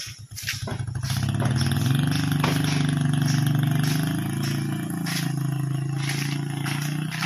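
Motorcycle engine running close by. It grows louder about half a second in, holds a steady pitch that rises and dips slightly for several seconds, and tapers off near the end.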